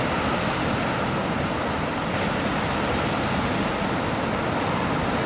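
Ocean surf washing against coastal rocks, a steady rush of foaming water with no single wave crash standing out.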